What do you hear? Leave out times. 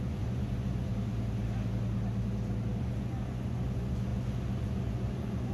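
The engine of the boat being filmed from, running with a steady low drone, heard on board.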